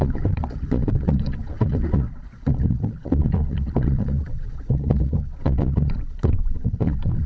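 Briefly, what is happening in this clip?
Water washing against the hull of an Edon TS515 sculling boat as it is rowed, mixed with wind on the microphone.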